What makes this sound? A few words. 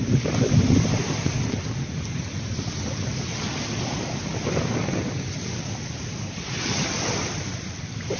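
waves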